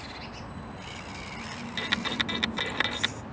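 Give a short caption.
Small RC rock crawler with a stock 130-size brushed motor climbing rocks.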